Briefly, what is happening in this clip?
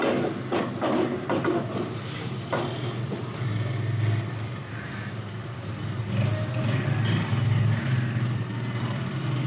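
French toast sizzling in a little oil on a flat non-stick griddle, over a low steady rumble.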